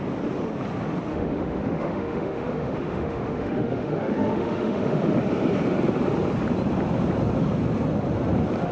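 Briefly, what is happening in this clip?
Large ocean waves breaking in heavy surf, with steady wind noise on the microphone.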